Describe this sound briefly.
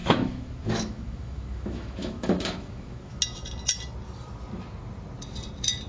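Stainless steel grill parts being handled and fitted together: scattered metal clicks, taps and clinks.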